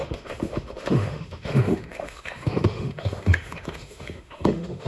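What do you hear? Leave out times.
A dog eating broth and soft food from a glass bowl: irregular wet lapping, slurping and smacking, with sharp clicks from its mouth or the bowl.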